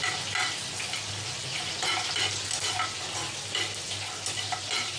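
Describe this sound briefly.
A spatula stirring cashews, coconut slices and cumin as they roast in a nonstick frying pan: irregular scrapes and clicks as the nuts tumble against the pan, over a low steady hum.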